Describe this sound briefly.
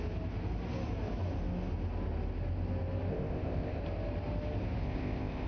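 Scania K230UB city bus heard from inside the cabin while under way: a loud, steady low drone from its rear-mounted engine and drivetrain.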